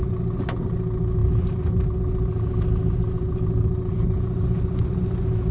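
Small boat outboard motor running steadily at low, trolling speed, an even hum that does not change. A single sharp click comes about half a second in.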